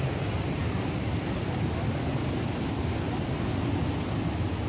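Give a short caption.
River water pouring over granite boulders in a small waterfall and rapids: a steady rush of white water.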